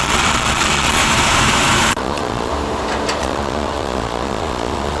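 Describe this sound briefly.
Steady machinery noise, an even hiss with a hum underneath.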